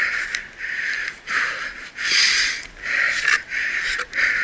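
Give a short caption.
A person breathing hard close to the microphone.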